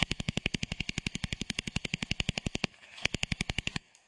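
Airsoft gun firing on full auto: one long burst of rapid, evenly spaced shots lasting nearly three seconds, then, after a brief pause, a second shorter burst.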